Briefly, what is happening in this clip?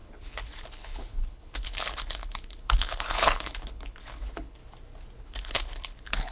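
Trading-card packaging being handled and opened: a cardboard mini-box flap torn and shiny card-pack wrappers crinkled.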